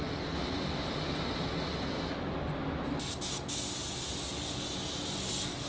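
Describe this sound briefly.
Air spray gun hissing as it sprays paint onto a steel truck body.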